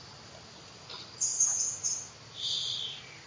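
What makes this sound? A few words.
bird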